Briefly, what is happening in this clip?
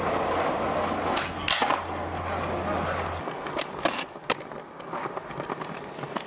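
Skateboard wheels rolling on concrete, cut by many sharp clacks of the board popping and landing.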